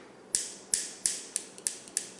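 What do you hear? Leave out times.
Plastic gel pens being handled: a string of sharp plastic clicks as a pen is worked in the fingers.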